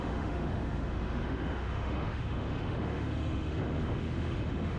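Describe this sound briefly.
Motorcycle riding through traffic, heard from a helmet-mounted camera: a steady rush of wind on the microphone over the bike's engine and passing vehicles.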